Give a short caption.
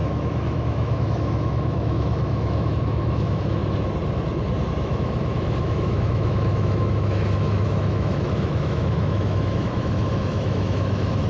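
Norfolk Southern freight train's diesel locomotives heard across open water: a low, steady rumble that grows gradually louder.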